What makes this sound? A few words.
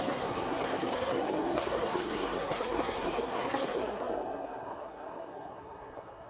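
passenger train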